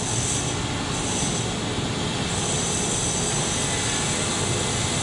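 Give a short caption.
Sany SY365H hydraulic excavator working in mud: its diesel engine runs steadily under load with a low hum.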